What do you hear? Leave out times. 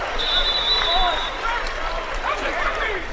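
Football stadium crowd noise, many voices shouting at once after the play.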